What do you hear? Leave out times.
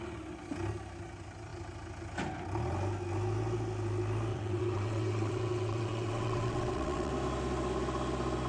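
JCB backhoe loader's diesel engine running as the machine drives and works its front loader, the engine note rising and falling with load.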